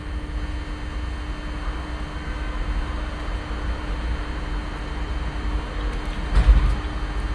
Sanderstr., Neukölln, Berlin - noisy defective light
Berlin, Sanderstr. at night, noisy defective light over house entrance, steps, voices
Berlin, Germany